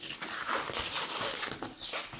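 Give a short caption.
Clear plastic wrapping crinkling and rustling as a rolled diamond painting canvas is slid out of its sleeve and unrolled by hand, its paper cover rustling too.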